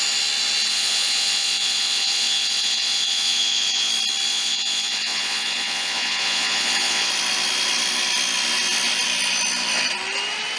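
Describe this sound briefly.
Sliding miter saw, converted to cut steel, running with a steady high whine as its blade cuts through square steel tubing.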